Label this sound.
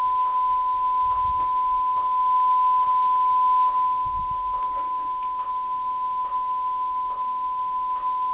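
test tone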